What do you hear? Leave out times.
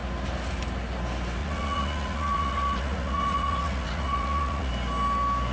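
Vehicle reversing alarms beeping over a steady low rumble.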